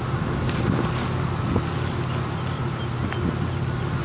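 Insects chirping steadily in a summer field, a thin high drone over a steady low hum, with a few faint ticks.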